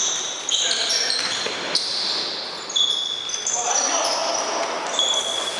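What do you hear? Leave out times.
Basketball game in a large, echoing gym: the ball bouncing on the floor, shoes squeaking, and players' voices calling out.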